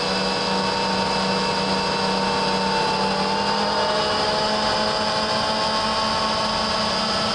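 FPV quadcopter's electric motors and propellers whining steadily in flight, several tones drifting slowly up and down in pitch over a steady hum.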